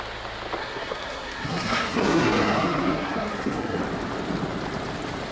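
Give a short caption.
Thunderstorm.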